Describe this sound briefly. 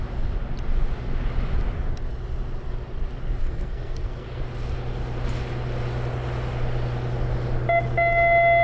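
A fishing boat's diesel engine runs with a steady low hum as the boat passes close by, with wind rumbling on the microphone.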